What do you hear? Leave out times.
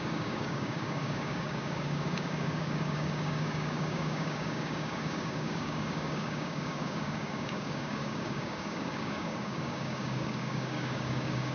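Car engine hum and road noise heard from inside the cabin while driving. The engine's pitch rises and falls a little as the speed changes.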